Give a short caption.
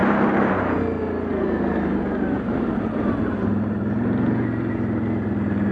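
ATV engine running as the quad rides a snowy trail.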